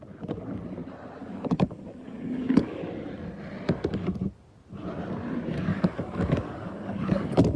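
A small die-cast toy car scraping and rolling on the plastic flatbed of a toy tow truck as it is pushed into place, with sharp clicks where the toys knock together. It pauses briefly about four and a half seconds in, and the clicks come thicker near the end.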